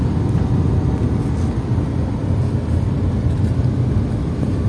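Car running, a steady low rumble of engine and road noise.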